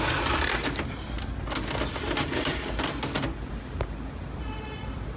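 Clicks and short mechanical rattles from an HP LaserJet Pro M127 multifunction printer that has just been switched on.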